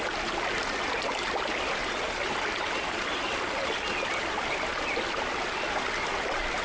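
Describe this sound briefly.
Steady rushing noise like running water, with faint small crackles scattered through it.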